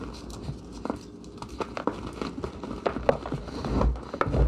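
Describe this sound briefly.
Hands crushing and squeezing reformed gym chalk, powdery chunks crunching and crumbling under the fingers with many small, irregular crackles, in clusters that rise and fall with each press.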